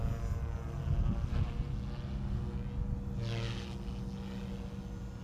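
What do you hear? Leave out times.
Align T-REX 450L Dominator electric RC helicopter in flight, its rotor blades and KDE450FX brushless motor whirring with the head speed governed at about 3,500 rpm.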